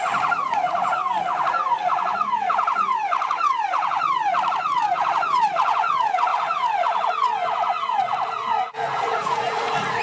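Police vehicle siren sounding a fast, repeated falling wail, several sweeps a second. It cuts off about eight and a half seconds in.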